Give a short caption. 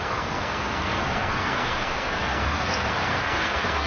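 Steady rushing hiss of background noise that swells and fades slowly.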